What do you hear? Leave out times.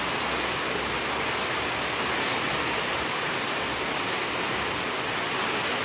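Heavy rain falling steadily: a dense, even hiss.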